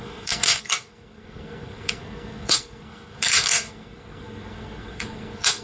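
Sharp metallic clicks from a 1911 pistol's action being dry-fired and cycled by hand: the hammer dropping, the trigger resetting and the slide being worked, as the reset of a freshly tuned trigger is checked. About half a dozen clicks, some single and some in quick clusters, a second or two apart.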